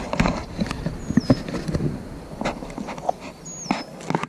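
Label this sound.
footsteps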